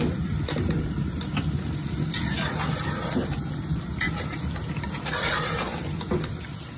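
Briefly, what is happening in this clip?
A metal spoon stirring and scraping spiced meat and chickpeas in a metal pot in repeated strokes, with sharp clinks against the pot, as the mixture sizzles in the dried-down pan while the spices are fried in.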